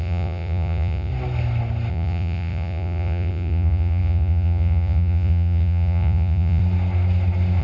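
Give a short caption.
Jet ski engine running hard at speed, with water rushing past the hull.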